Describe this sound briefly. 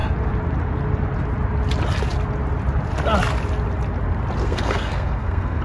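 Feet squelching and sucking in deep, wet mud as a person wades in and sinks to the knees.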